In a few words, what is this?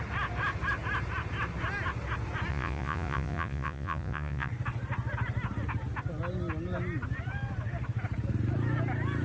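road traffic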